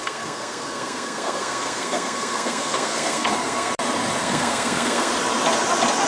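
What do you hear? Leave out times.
Ride-on miniature live-steam locomotive train running with passengers aboard.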